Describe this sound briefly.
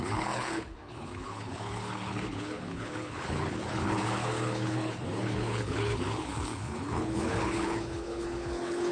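Monster truck engines revving hard and often, the pitch climbing and dropping again and again.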